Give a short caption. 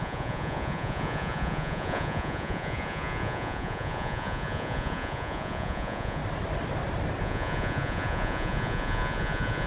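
Road traffic noise from a busy city road: a steady wash of many motorbike engines, car and bus engines and tyres.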